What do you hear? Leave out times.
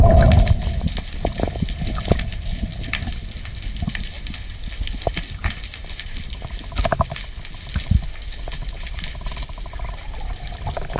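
Water heard underwater through a camera's waterproof housing.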